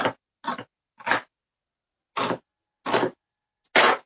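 Kitchen knife chopping a red onion on a wooden cutting board: six separate chops at an uneven pace, the one near the end the loudest.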